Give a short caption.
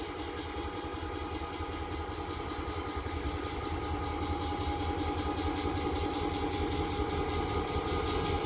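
EMD G26C diesel-electric locomotive running, its engine rumble carrying a steady whine.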